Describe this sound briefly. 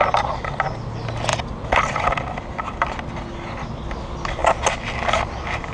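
Close handling noise of a body-worn action camera being fitted and adjusted: irregular clicks, knocks and rubbing against the mount and clothing, over a low rumble.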